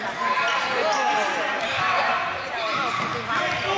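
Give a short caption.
A basketball bouncing on a hardwood gym floor, with the overlapping chatter of children and adults running through.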